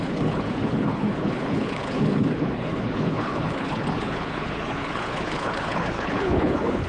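A steady, even hiss, with a deep low rumble a little before the end.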